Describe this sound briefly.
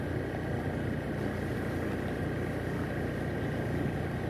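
Motorcycle engine running steadily while it is ridden at an even speed.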